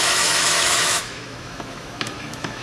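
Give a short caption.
Handheld power tool running in three bursts.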